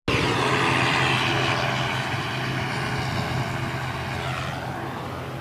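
Aircraft engine running close by, with steady low tones and a high hiss, slowly fading as it moves away. Around the middle a pitch drops.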